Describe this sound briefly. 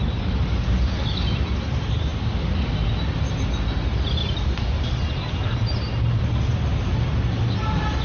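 Outdoor ambience: small birds chirping on and off over a steady low rumble.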